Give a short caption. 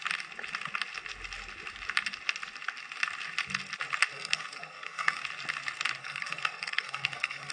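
Underwater crackling: a dense, steady field of tiny clicks and pops.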